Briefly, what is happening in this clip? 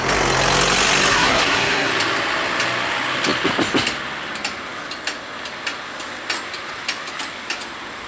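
Two road vehicles cross a railway level crossing one after the other, each rising and fading as it passes, with a brief rapid clatter as the tyres go over the rails. A regular clicking goes on underneath.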